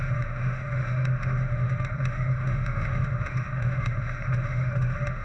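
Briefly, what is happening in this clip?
Steady, muffled rumble of a mountain bike's tyres rolling over a gravel track, mixed with wind on a GoPro HERO 3 in its waterproof housing, with small rattles and clicks from the bike and stones throughout.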